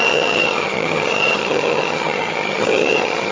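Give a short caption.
Small Hamilton Beach electric hand mixer running steadily, beaters working through stiff shortbread dough in a stainless steel bowl. Its motor whine wavers up and down in pitch as the dough loads the beaters, with scattered knocks along the way.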